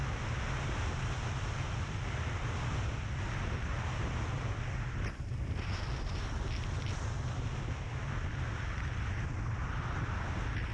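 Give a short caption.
Heavy wind buffeting on a GoPro's microphone while skiing downhill at speed, a steady low rumble under the continuous hiss of sliding over groomed snow.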